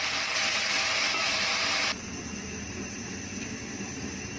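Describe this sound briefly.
Onion-tomato masala sizzling in hot oil in a metal pot while a wooden spoon stirs it, with a few light knocks along the way.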